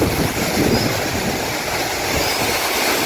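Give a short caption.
Wind buffeting the microphone over a steady rushing noise.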